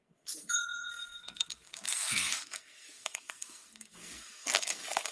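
Foil trading-card pack wrappers being torn open and crinkled, the loudest tear about two seconds in. A short bell-like ding rings for about a second near the start.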